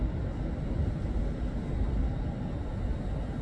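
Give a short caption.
Steady low rumble of a train running in a station, with a faint steady hum over it and no distinct knocks or horns.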